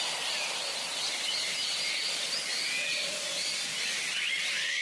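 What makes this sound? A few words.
bird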